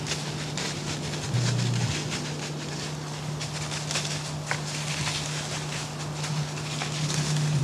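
Light rustling and crackling in dry fallen leaves, scattered faint ticks throughout, over a steady low hum.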